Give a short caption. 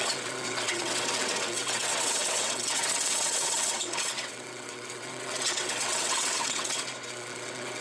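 Drill press running with a step drill cutting through the steel of a lower control arm without a pilot hole: a steady motor hum under a loud grinding, scraping cut.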